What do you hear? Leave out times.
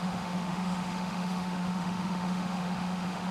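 Tram running between stops.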